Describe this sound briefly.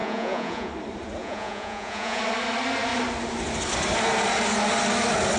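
Citroën C3 WRC rally car's 1.6-litre turbocharged four-cylinder engine driven hard, its pitch repeatedly climbing through the gears and dropping as it lifts and brakes for the corners.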